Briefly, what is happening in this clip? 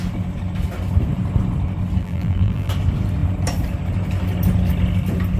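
An engine runs steadily at a low, even pitch.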